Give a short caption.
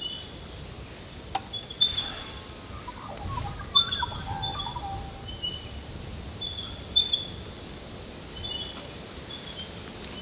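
An egg frying in a pan over a campfire.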